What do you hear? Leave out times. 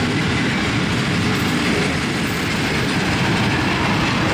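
Electric-hauled passenger train passing at speed, its coaches' wheels clattering rhythmically over the rail joints in a loud, continuous rumble.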